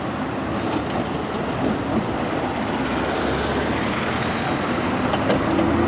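Diesel double-decker bus, an Alexander Dennis Enviro400 with East Lancs Olympus body, driving up and passing close by, its engine growing louder toward the end. Steady city street traffic noise underneath.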